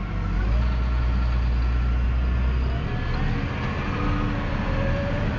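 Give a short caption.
Massey Ferguson 7718S tractor's six-cylinder diesel engine running while driving on the road, heard inside the cab.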